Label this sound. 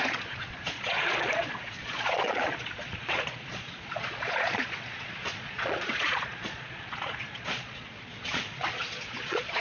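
footsteps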